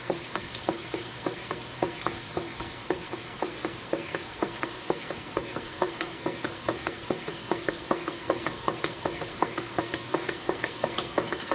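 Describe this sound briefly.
Model hot air engine running on its burner flame.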